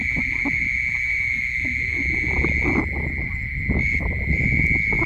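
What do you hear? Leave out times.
A night chorus of insects, a steady high-pitched trill that never breaks, with footsteps squelching and rustling along a muddy field bund underneath.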